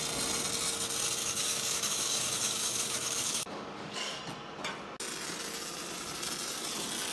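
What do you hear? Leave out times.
MIG welding on steel.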